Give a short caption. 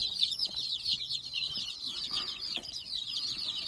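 A large brood of chicks peeping rapidly and continuously, many high chirps overlapping at once, with a few low clucks from the mother hen.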